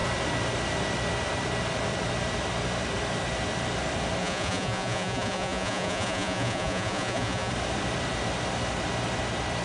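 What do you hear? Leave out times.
7.5 hp fan of a HEPAD portable grain-bin dryer running steadily, blowing air through a flexible duct into the bin.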